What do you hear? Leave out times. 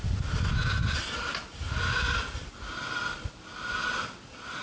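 Hands rubbing and rolling damp semolina against a wide clay platter to form berkoukech grains.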